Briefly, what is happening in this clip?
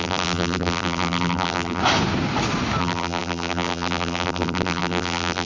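Fukui Railway 770-series articulated tram running on street track, its wheels rumbling and clacking over the rails and points.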